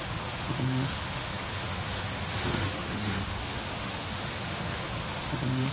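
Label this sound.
bumblebee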